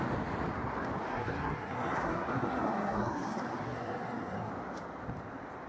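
Freightliner Class 66 diesel locomotive's two-stroke EMD V12 engine working under power as it approaches with a freight train, a steady drone that swells to its loudest about halfway through and then eases a little.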